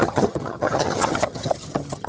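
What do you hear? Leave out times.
Hands opening a cardboard trading-card box: the box and its lid sliding, scraping and tapping in irregular clicks.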